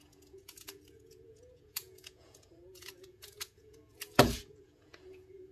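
Plastic clicks of a fidget spinner Rubik's cube's layers being turned fast during a speedsolve, then about four and a half seconds in a loud slap as the cube is set down and hands hit the Speed Stacks timer pads to stop it. A faint steady hum runs underneath.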